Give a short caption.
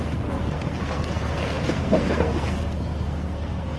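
Steady low drone of a passing general cargo ship's engine heard across the river, over wind and water noise.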